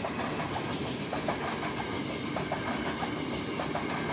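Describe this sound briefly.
Covered hopper cars of a CN potash freight train rolling past: a steady rumble with a quick clickety-clack of wheels over the rail joints.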